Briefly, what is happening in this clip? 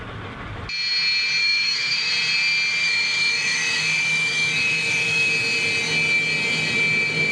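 Heavy army truck engine running with a low rumble.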